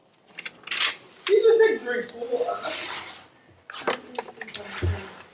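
Paper sketchbook pages being handled and turned: a rustle of paper, a few light clicks and knocks, and a low thump about five seconds in. A person's voice is heard briefly about one and a half seconds in.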